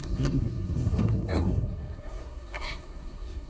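Brief voice sounds from people nearby over a low outdoor rumble, with a few sharp clicks early on and a short cough-like burst about two and a half seconds in.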